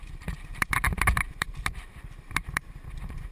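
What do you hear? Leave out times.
Mountain bike riding over a bumpy dirt singletrack: irregular sharp clatters and knocks from the bike over a constant low rumble of tyres and wind.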